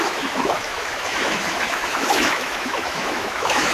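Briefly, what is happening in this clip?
Gentle sea surf.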